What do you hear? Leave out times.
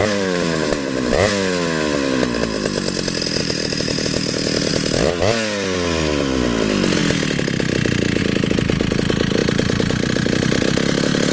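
Vintage Stihl 075AV two-stroke chainsaw engine revved in several quick throttle blips, each rising sharply and falling back.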